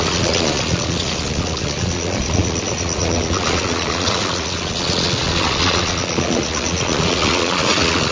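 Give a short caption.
Small sea waves washing over a shallow shore and a low seawall.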